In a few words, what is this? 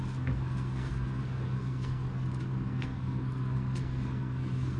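rustling paper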